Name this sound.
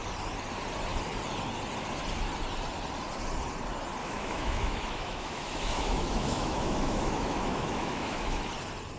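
wind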